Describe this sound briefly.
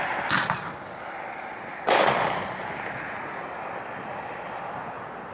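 A 23-shot, 500-gram consumer repeater cake (Hot Shot's Tongues of Fire) firing.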